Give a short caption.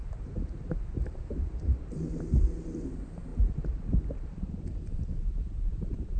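Muffled underwater rumble heard through a submerged camera in lake water.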